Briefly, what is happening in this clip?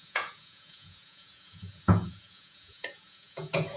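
Cubed tempe, eggplant and small anchovies sizzling steadily in a wok, with a few scattered light clicks.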